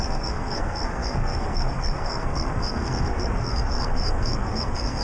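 Crickets chirping steadily, about three high chirps a second, over a low steady background rumble.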